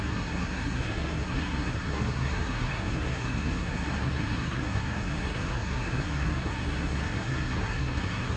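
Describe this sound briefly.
Steady low rumble of fire truck engines running.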